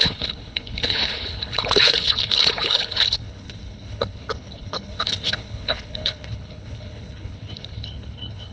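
A hooked bullhead catfish splashing at the water's surface for about two seconds as it is lifted out. A few light clicks of handling follow.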